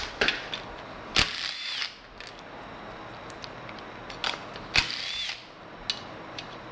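A power tool undoing the sump bolts on an A-series engine in two short bursts, each rising and falling in pitch, with sharp clunks of the tool and bolts in between.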